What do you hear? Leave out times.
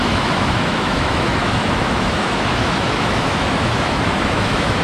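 Steady rushing of a mountain river's shallow rapids, an even noise without pauses, with a low wind rumble on the microphone.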